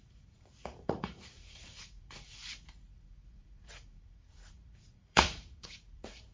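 Leather lace-up shoes being laced and tied by hand: rustling and drawing of the laces through the eyelets, with small knocks of shoe handling and a sharp knock about five seconds in, the loudest sound.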